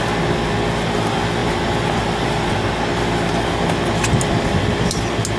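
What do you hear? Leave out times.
Steady hum of a running fan or blower.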